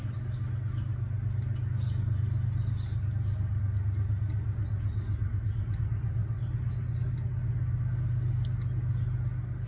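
Steady low rumble that rises a little in loudness early on, with small birds chirping now and then above it.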